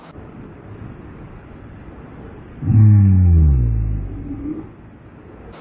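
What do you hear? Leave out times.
Creek water running steadily, broken by a man's two wordless exclamations that fall in pitch.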